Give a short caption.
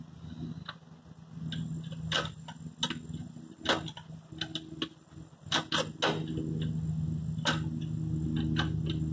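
Motorcycle roller drive chain clinking against the front sprocket and its metal surroundings as it is handled and fed on: scattered sharp metallic clicks.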